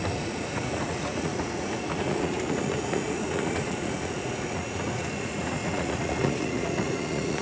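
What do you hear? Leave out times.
Piko G scale 0-6-0 saddle tank model locomotive running under power, its electric motor and gears giving a steady hum as it pulls a boxcar and caboose around brass track, with many light clicks from the wheels on the rails.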